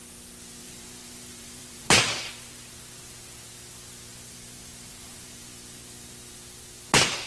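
Two shots from a .38 Special revolver firing standard loads, about five seconds apart, each a sharp crack with a short fading tail.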